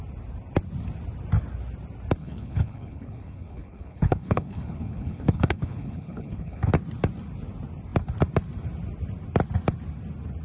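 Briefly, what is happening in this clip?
Aerial fireworks display.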